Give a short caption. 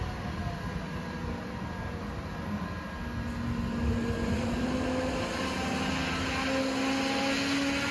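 Caterpillar MH3024 wheeled material handler's diesel engine and hydraulics running steadily as the upper structure slews round.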